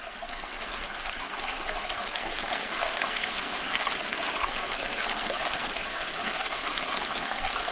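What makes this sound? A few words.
stream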